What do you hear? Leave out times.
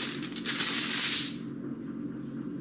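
Aluminium foil crinkling and rustling as hands work at a foil-lined pan, in several long stretches, with a few sharp knocks and a steady low hum underneath.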